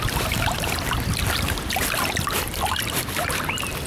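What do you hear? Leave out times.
Shallow chalk-stream water trickling and splashing, with many small splashes, as a hand stirs a patch of water crowfoot in the current.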